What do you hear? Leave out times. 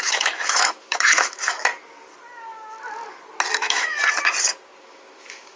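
Pet cats meowing again and again, about ten separate meows, while cat food is served.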